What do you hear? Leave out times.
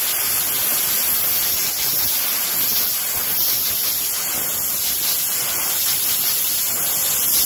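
PrimeWeld Cut60 60-amp plasma cutter cutting through thick solid steel: the steady, loud hiss of the plasma arc and compressed air blowing through the torch.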